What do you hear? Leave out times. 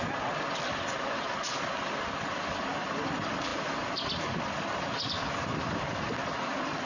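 Engine of a parked Toyota van ambulance idling steadily, with a few short high chirps now and then.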